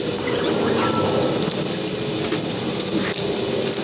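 Utility knife blade cutting and scraping through the silicone around a broken Philips Hue bulb's LED dome. Scattered small clicks and crackles from the glass bits held in the silicone, thickest from about one to three seconds in.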